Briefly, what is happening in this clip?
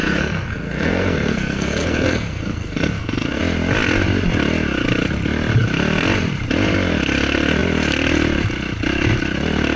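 Dirt bike engine revving up and down as the throttle is worked over rough ground, with rocks and stones clattering and scraping under the wheels and short knocks against the bike.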